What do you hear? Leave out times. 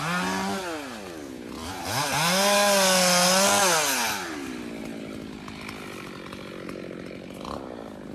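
Two-stroke chainsaw cutting through brushy deadfall, revving up into each cut and dropping back to idle between cuts, again and again.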